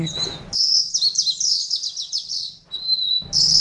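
Small birds chirping in quick, high-pitched runs that break off briefly about three seconds in, then start again.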